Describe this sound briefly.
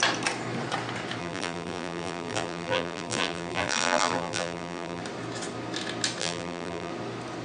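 Small metal screws clicking and clinking against a thin metal device casing as they are handled and fitted into the hard-drive mounting holes. Scattered sharp ticks run throughout.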